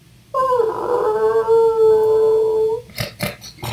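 A person's voiced imitation of a creature's long mournful wail, held steady and then sinking slightly in pitch. It is followed near the end by a quick run of short sniffs, the mother T-rex smelling her nest.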